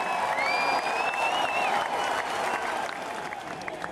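Audience applause, a dense patter of many hands clapping, with a couple of high gliding whistles over it. It swells up quickly and then fades away.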